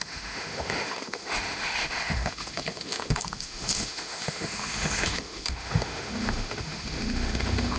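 A few sharp clicks from handling a baitcasting rod and reel. About six and a half seconds in, a steady low electric hum starts, the boat's bow-mounted trolling motor.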